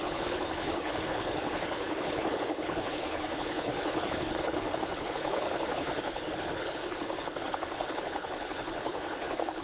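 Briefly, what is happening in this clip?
Boeing CH-47 Chinook tandem-rotor helicopter running on the ground with both rotors turning, very loud and steady, with a steady high turbine whine over the rotor noise.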